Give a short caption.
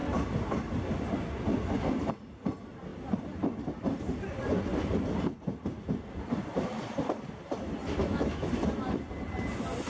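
Indian Railways passenger train rolling into a station, heard from an open coach door: a steady clatter of wheels over rail joints and points, with the other train's coaches running past on the next track.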